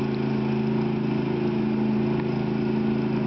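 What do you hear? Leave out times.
John Deere riding lawn tractor's engine running steadily.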